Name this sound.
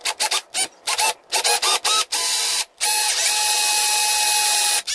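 drill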